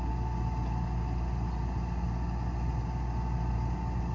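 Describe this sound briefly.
Heavy diesel machinery engine running steadily with a deep drone, and a steady whine above it for most of the time.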